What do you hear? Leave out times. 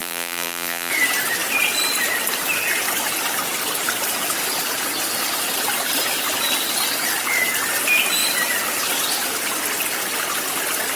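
A small stream babbling and trickling steadily, with short high chirp-like sounds scattered through.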